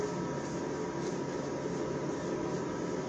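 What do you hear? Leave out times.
Steady hum and hiss of a small tiled room.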